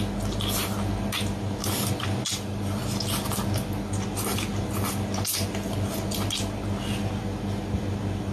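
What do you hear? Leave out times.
Close-up mouth sounds of a person eating a whole small octopus soaked in spicy sauce: wet sucking, smacking and chewing on the tentacles, with irregular sharp clicks. A steady low hum runs underneath.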